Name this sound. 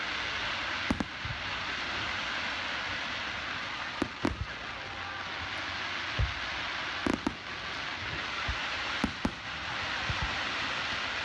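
fireworks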